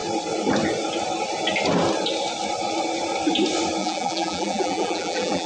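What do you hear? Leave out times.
Commercial gas wok burner running at full flame under a wok, a steady rushing noise, with a few short knocks.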